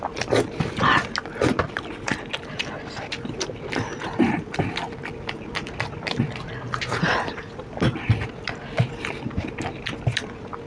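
Close-up eating of soft, yogurt-soaked dahi bhalla: metal spoons clicking and scraping on disposable plates, mixed with wet chewing, as irregular sharp ticks with one louder clack about seven and a half seconds in.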